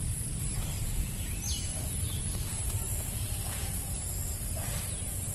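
Insects, crickets or similar, keeping up a steady high-pitched chorus over a low rumble, with a short falling call about one and a half seconds in.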